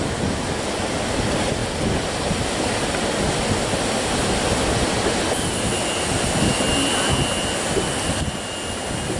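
Wind buffeting the microphone over water lapping against a small boat's hull. A thin, steady high whine joins in about five and a half seconds in and stops about four seconds later.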